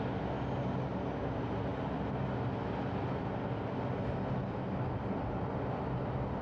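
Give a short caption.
Jet engines of a Kawasaki C-1 transport, its twin Pratt & Whitney JT8D turbofans, running at low power on the ground: a steady loud drone with a low hum.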